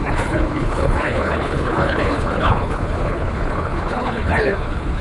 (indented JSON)
{
  "title": "Taipei city, Taiwan - Small shops",
  "date": "2012-11-12 13:47:00",
  "latitude": "25.03",
  "longitude": "121.55",
  "altitude": "19",
  "timezone": "Asia/Taipei"
}